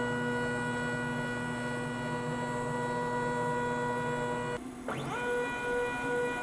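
DIY CNC router's stepper motors jogging the gantry and router head: a steady, loud whine that cuts off about four and a half seconds in, then a second move whose whine rises in pitch, holds, and falls away near the end.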